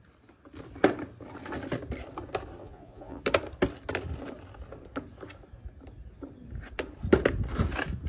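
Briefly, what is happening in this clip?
Plastic spin-mop bucket being handled and shifted on a tiled floor: scattered knocks and clicks.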